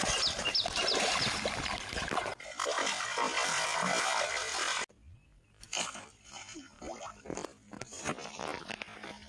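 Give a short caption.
A hooked rohu thrashing and splashing in shallow water at the bank as it is fought and grabbed by hand, mixed with scattered clicks and knocks.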